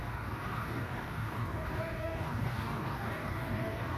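Dodgem cars running around the track: a steady low rumble of the cars moving over the floor.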